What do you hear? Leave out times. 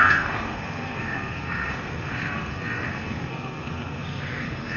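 Crow cawing.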